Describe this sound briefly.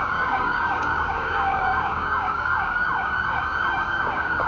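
Several emergency-vehicle sirens sound at once, their fast yelping sweeps overlapping.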